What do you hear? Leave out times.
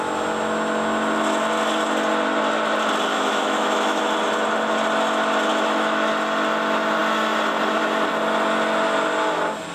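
Wood lathe (WL-46A) running with a steady whine while a gouge cuts the spinning resin-cast burl egg blank, peeling off long shavings.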